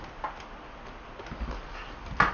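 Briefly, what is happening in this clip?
Scattered light knocks and clicks of a refrigerator's bottom-freezer drawer front being seated onto its rail brackets and handled.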